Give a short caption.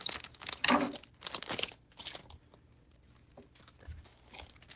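A wrapper on a Panini Contenders football card pack is torn open and crinkled as the cards are pulled out.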